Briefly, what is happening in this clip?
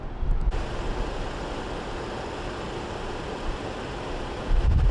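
Steady city street noise.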